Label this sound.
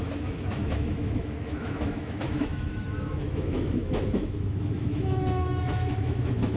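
diesel locomotive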